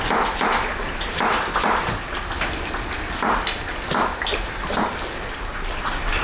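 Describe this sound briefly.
Metal kitchen clatter: a ladle and pot lid knocking and clinking on large stainless-steel stock pots.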